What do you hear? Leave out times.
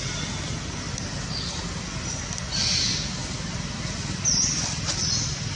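Outdoor background ambience: a steady low rumble, with short high-pitched bird chirps several times over it.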